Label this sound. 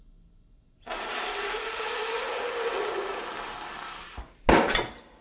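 soup bowl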